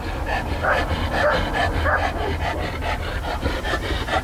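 American Bulldog panting fast and rhythmically through a basket muzzle.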